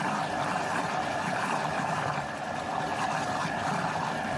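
Thermomix running in reverse mode at about speed 4.5, its blade stirring a wet mass of ground flaxseed, sauerkraut and water. The motor runs steadily and loudly, with the churning of the mixture.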